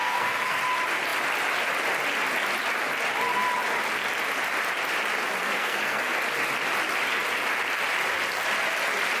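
A large audience applauding steadily, with a few short shouts from the crowd rising over the clapping about half a second in and again about three and a half seconds in.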